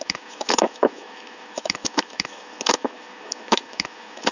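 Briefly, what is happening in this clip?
Computer mouse clicking.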